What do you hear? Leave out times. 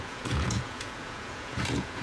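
Handling noises of a handheld multimeter and its test leads on a workbench.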